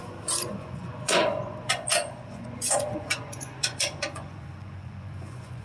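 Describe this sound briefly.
Wrench working the mounting bolts on a tractor-mounted wood chipper: irregular metal clicks and clinks, a few ringing briefly, over a low steady hum.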